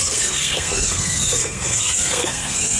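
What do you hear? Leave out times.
High-pitched whine of the small electric motors and gearboxes of 1/24-scale RC crawlers (Axial SCX24), rising and falling with the throttle as they climb over rocks. Scattered clicks of tyres and chassis knocking on stone.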